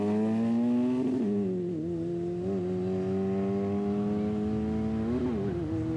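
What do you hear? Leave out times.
Peugeot hatchback race car's engine revving hard through the gears, its pitch climbing and falling with each shift and lift off the throttle.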